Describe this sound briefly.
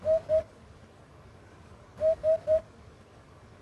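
Eurasian hoopoe calling.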